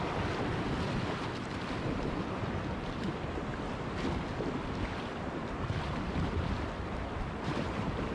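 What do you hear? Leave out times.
Whitewater rapids on a river running high, a steady rush of fast-moving water.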